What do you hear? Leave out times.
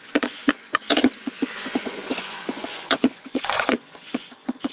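A cloth and nitrile-gloved hands rub oil into an end-grain elm cutting board, making soft rubbing and squeaks broken by irregular clicks and light knocks. A few sharper taps come as the board is handled and turned over.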